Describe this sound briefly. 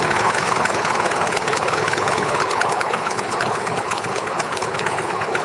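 7¼-inch gauge model of an LMS Black 5 steam locomotive running with its train: a steady rush of steam and running noise laced with rapid clicks from the wheels on the track.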